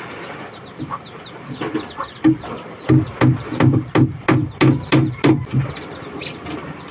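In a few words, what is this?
hammer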